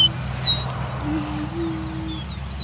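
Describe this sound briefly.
Greater prairie chickens booming on a lek.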